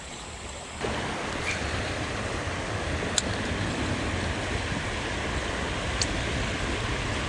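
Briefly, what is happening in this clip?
Water pouring over a low-head river dam: a steady rushing noise with a heavy low rumble of wind on the microphone.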